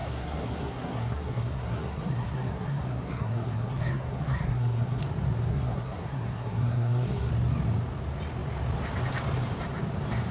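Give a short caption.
A steady low rumbling hum that swells and fades slowly.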